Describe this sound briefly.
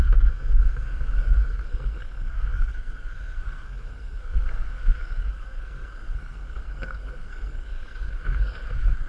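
Wind buffeting the camera's microphone as the skier slides down a groomed piste, with the swish and scrape of skis on packed snow.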